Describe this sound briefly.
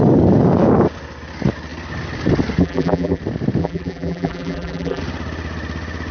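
Motorcycle engine running at low speed on a rough dirt track, a steady low hum.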